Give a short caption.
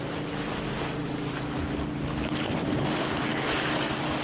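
Boat motor idling steadily.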